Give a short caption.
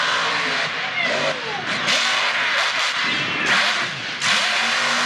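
Mega truck racing buggy's engine held at high revs.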